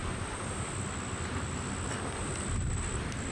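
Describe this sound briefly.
Steady high-pitched buzz of insects in tall summer grass over a faint outdoor hiss.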